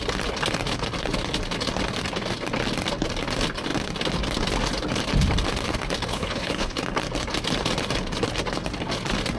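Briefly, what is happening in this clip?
Rain falling steadily on a car's glass and body, heard from inside the car as a low, even rush.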